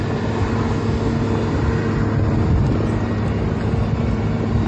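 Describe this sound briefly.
1995 Caterpillar M318 wheeled excavator's diesel engine running steadily.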